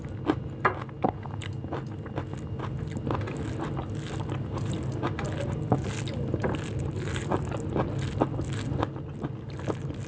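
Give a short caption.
Close-miked mouth sounds of a person eating rice mashed with bhorta by hand: wet chewing, lip smacks and small clicks.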